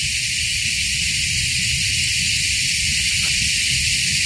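Steady, loud high-pitched hiss of a tropical insect chorus, with a low rumble underneath and a faint click about three and a half seconds in.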